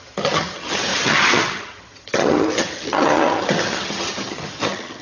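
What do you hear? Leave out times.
Cardboard fan box being handled and opened by hand: the flaps scraping and rustling, and the box knocking and sliding on the wooden workbench, with irregular scrapes and a few sharp knocks.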